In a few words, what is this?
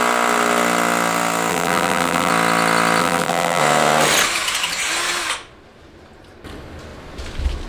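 cordless drill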